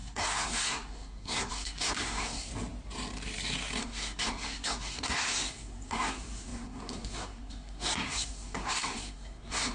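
Scissors cutting through a sheet of paper pattern: an irregular run of snips and scraping strokes, mixed with the rustle of the paper being turned and handled on a wooden tabletop.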